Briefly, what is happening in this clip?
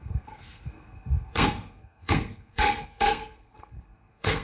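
Chinese cleaver chopping celery on a wooden cutting board: about a dozen separate sharp chops, unevenly spaced.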